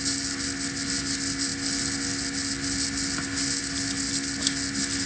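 Low steady electrical hum with faint hiss: quiet room tone.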